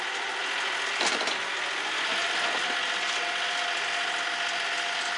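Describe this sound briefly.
Tractor driving on the road, heard from inside the cab: the engine runs under a steady transmission gear whine.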